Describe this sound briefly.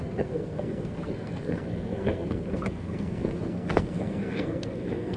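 Electric trolling motor humming steadily, holding the boat in position, with a few light ticks and knocks against the boat.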